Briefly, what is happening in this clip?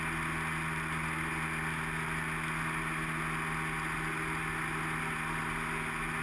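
A single-engine light aircraft's piston engine and propeller running steadily in flight, heard from inside the cockpit, with air rushing past the cabin.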